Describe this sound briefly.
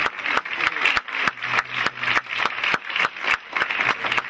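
Theatre audience applauding.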